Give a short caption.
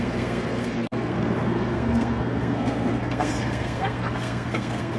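A steady low mechanical hum, like a vehicle idling, under the crinkle and rustle of plastic grocery bags and food wrappers with scattered small clicks as groceries are repacked.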